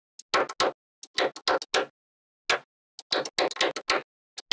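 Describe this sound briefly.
Small metal magnetic balls clicking and clacking together in quick clusters of sharp clicks as blocks of magnet balls are pressed and snapped into place.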